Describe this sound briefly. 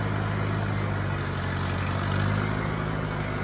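1978 Farmall Cub's four-cylinder gasoline engine running steadily as the tractor is driven, a low, even engine note.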